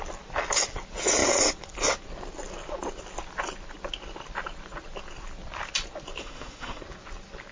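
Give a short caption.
Spicy jjolmyeon noodles slurped and chewed close to the microphone.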